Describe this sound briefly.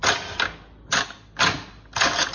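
Irregular runs of sharp tapping and clinking, like small hard objects being struck.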